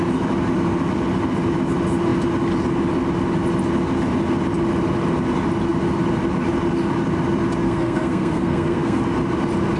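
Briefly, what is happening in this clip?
Cabin noise inside a Boeing 737-800 while taxiing: a steady rumble and hum from its CFM56-7B engines at taxi thrust.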